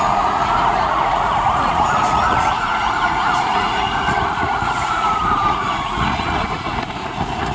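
Wailing sirens of several emergency vehicles, overlapping, each slowly rising and falling in pitch, with the clearest one fading out about five and a half seconds in.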